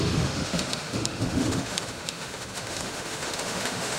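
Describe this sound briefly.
Thunderstorm.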